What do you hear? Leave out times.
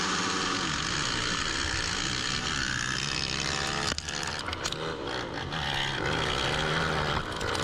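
A pack of motocross bikes running together.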